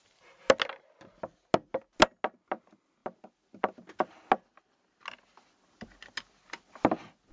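An irregular series of short clicks and knocks as a FireWire cable is swapped: connector plugs pulled and pushed in, the small Apogee Duet audio interface handled and set down on a wooden desk.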